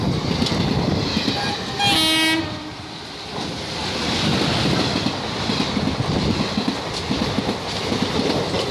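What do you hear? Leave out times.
Express train coaches rushing past at speed, with a fast, steady clickety-clack of wheels over rail joints.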